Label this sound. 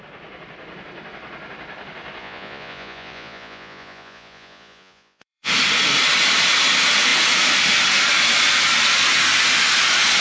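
steam locomotive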